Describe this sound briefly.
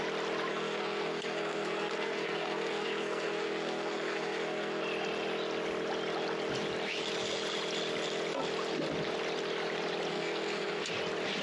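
A steady low hum under a hiss, broken by a few sharp clicks and knocks from fishing rods and reels being handled.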